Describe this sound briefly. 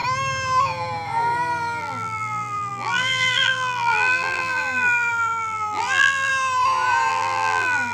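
Two street cats caterwauling at each other in an angry standoff: long, wavering yowls that rise and fall in pitch, about six in a row with short breaks between them.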